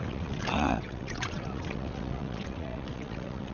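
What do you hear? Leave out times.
Shallow sea water lapping and sloshing around a camera held at the waterline, with small splashes and a steady low rumble.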